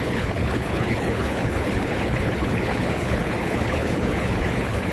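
Fast-flowing river water rushing through shallow rapids, a steady loud noise.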